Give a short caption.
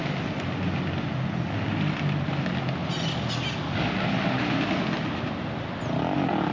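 City street traffic.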